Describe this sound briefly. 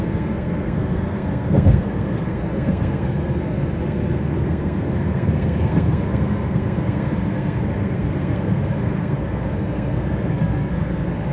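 Steady low rumble of a car driving at highway speed, heard from inside the cabin as tyre and engine noise, with a couple of brief louder thumps.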